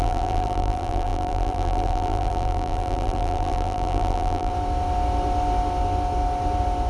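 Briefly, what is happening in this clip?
Race car cabin noise: a constant, loud drone with a heavy low rumble, its pitch holding steady throughout with no revving or gear changes.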